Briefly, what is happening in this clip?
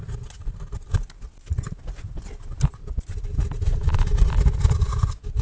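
Hand tools knocking, clicking and prying against a pit bike engine's crankcase half.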